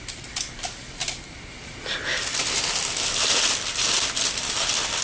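Plastic poly mailer envelope crinkling as it is handled and pulled open. A few light clicks at first, then dense crinkling from about two seconds in.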